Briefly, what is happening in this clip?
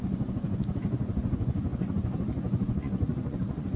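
Air from a running fan buffeting the microphone: a rapid, uneven low rumbling flutter.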